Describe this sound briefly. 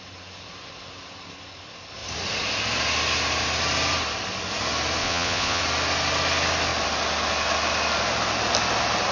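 Outside microphone on the front of a 1992 Chevy Suburban.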